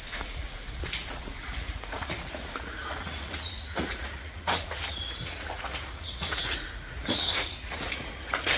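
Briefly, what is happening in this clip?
Birds chirping here and there over footsteps crunching through leaf litter and undergrowth, with scattered snaps and taps.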